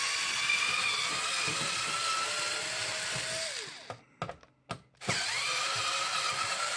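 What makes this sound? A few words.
power drill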